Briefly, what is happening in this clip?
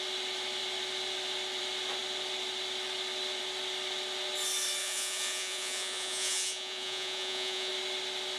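Table saw running and cutting wood.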